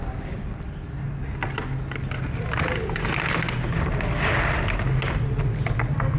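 A cat crunching dry kibble: quick, irregular crackly crunches that begin about two seconds in and come thick and fast in clusters.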